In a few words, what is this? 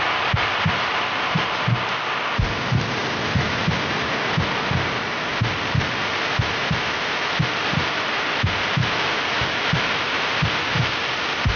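heartbeat effect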